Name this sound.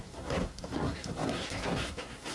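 dog digging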